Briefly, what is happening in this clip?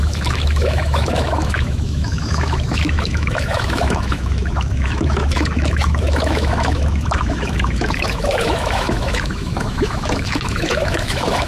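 Moken 12.5 kayak moving through calm water: irregular small splashes and drips of water around the hull.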